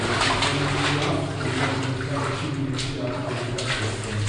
stolzembourg, old copper mine, drift walk
Walking on wooden planks and then inside the tunnel water again. The Voice of a
student who leads us through the drift.
Stolzemburg, alte Kupfermine, Weg
Gehen auf hölzernen Planken und dann im Tunnel wieder Wasser. Die Stimme eines Studenten, der uns führt im resonierenden Hall des Tunnels.
Stolzembourg, ancienne mine de cuivre, promenade dans la galerie
En marche sur des planches de bois puis à l’intérieur du tunnel, on entend à nouveau de l’eau. La voix d’un étudiant qui nous guide à travers la galerie.
Project - Klangraum Our - topographic field recordings, sound objects and social ambiences